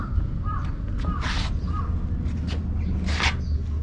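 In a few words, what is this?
cat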